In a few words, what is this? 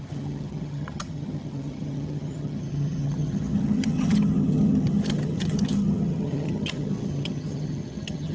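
traffic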